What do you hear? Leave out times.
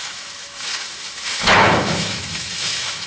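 An armload of cut sugarcane stalks thrown onto a flatbed truck.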